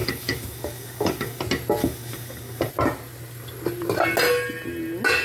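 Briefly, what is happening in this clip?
Wooden spoon knocking and scraping in a metal pot of onions being dry-cooked.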